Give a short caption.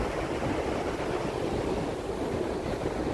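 Steady wash of surf on a sandy beach, with a low wind rumble on the microphone.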